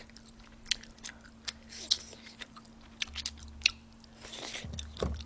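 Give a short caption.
A woman chewing a mouthful of tteokbokki close to the microphone, with scattered sharp clicks.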